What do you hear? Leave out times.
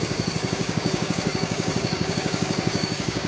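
Horizontal single-cylinder diesel engine running steadily, driving an areca-nut splitting machine through its chain drive, with a thin high whine that wavers in pitch and a few brief clicks.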